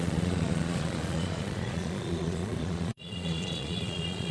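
Steady low rumble of street traffic, with no distinct events. The sound drops out abruptly for a moment about three seconds in.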